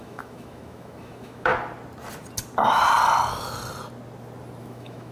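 A small glass clicks down on a table about one and a half seconds in, then a loud breathy exhale lasting about a second follows a shot of soju.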